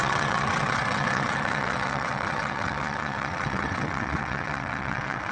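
Renault Iliade coach's rear-mounted diesel engine idling steadily with its engine bay open, a little quieter in the second half.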